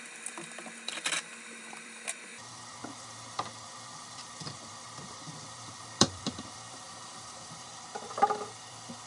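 Kitchen items being handled and put away in cupboards: a few sharp knocks and clacks over a steady low hum. The loudest knock comes about six seconds in, and a short cluster near the end comes as a cabinet door is handled.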